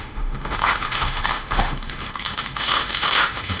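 Shiny plastic-foil wrapper of an Upper Deck Premier hockey card pack being torn open and crinkled by hand, a continuous irregular crackle that rises toward the end, after a short tap as the box is handled.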